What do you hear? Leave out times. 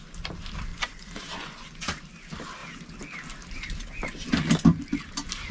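Hands squelching and slapping through wet bread dough in a metal bowl as flour and water are mixed and kneaded.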